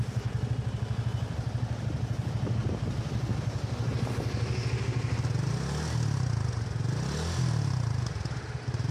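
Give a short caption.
Yamaha FZ25's 249 cc single-cylinder engine idling through its stock muffler.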